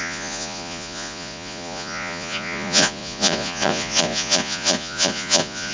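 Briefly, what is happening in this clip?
Cleaver chopping green onions on a wooden chopping block.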